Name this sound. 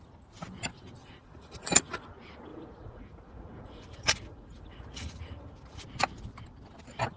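hand saw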